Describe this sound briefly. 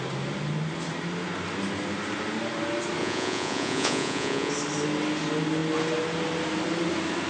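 NAW trolleybus's electric traction motor whining, its pitch rising steadily as the bus accelerates away, over an even hiss of tyres on the wet road.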